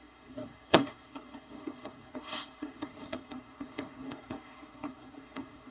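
Hand screwdriver turning a screw to fasten a Yak Gear pad eye into a plastic kayak hull: one sharp click about half a second in, then a run of small clicks at a few per second with a brief scrape in the middle, cutting off suddenly near the end.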